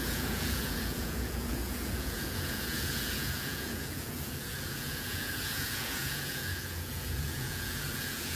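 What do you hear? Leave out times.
Water spraying steadily from a hose spray gun onto a window air conditioner's coil during cleaning: a steady hiss over a low rumble.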